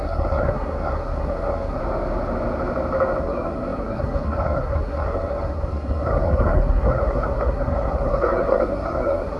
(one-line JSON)
{"title": "Autobahn bridge, Köln, Deutschland - railing vibrations", "date": "2017-08-16 16:10:00", "description": "mics attached to a different structure\n(Sony PCM D50, DIY contact mics)", "latitude": "50.90", "longitude": "6.99", "altitude": "53", "timezone": "Europe/Berlin"}